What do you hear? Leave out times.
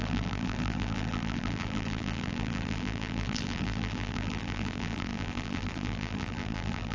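Narrow-gauge diesel switcher locomotive's engine idling steadily.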